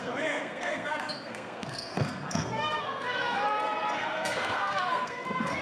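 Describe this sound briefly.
Basketball game in a gym: a ball bouncing on the hardwood court amid many overlapping shouts and calls from players and spectators, echoing in the large hall.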